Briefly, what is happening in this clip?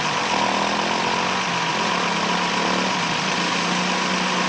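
Small quad bike engine running under load as it is ridden.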